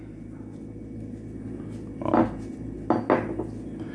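Light metallic clinks and knocks from a metal ring handled against a wooden tabletop while a rope knot is tightened around it: one knock a little past two seconds in, then two quick clinks about a second later.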